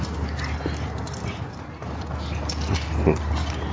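Light jingling and clicking of dog-leash hardware and footsteps on a concrete sidewalk over a low steady rumble, with one brief voice-like sound about three seconds in.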